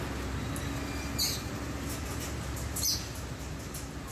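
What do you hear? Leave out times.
Alexandrine parakeets giving a few short, high chirps.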